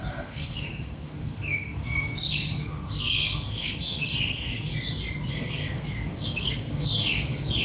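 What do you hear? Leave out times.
Many small birds chirping and twittering over a steady low rumble.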